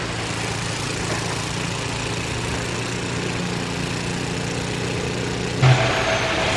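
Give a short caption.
Gas snowblower's small engine running steadily under load, with the hiss of snow being thrown from the chute.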